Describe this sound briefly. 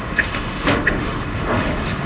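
Cabin noise of a slow-moving Tesla electric car: a steady low rumble of tyres on the road with no engine note, broken by a few scattered sharp clicks.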